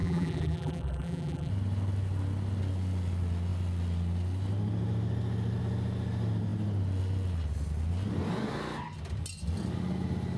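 Supercharged 350 Chevrolet V8 in a Holden HQ SS, heard from inside the cabin, running at low speed with a steady deep note. About eight seconds in, the note drops and then rises briefly before it steadies again.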